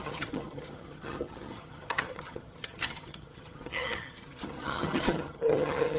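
Knocks and thuds of a wooden dresser drawer being rummaged through, with a short held cry or sob near the end.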